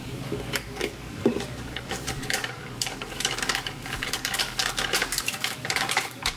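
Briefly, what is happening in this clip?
Drink being mixed in a glass over ice: liquid poured onto ice, with scattered clinks of glass and bottles set on the countertop.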